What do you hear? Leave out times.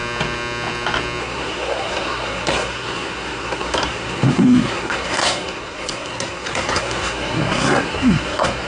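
Steady electrical hum, with light clicks and taps scattered through it as a watch-strap box is handled and opened and a strap is taken out.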